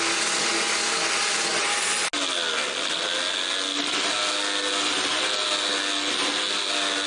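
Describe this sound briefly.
Electric angle grinder grinding a leaf-spring steel machete blade.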